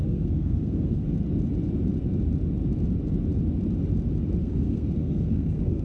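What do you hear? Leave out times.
Steady low rumble inside an airliner cabin in flight: engine and airflow noise, unchanging throughout.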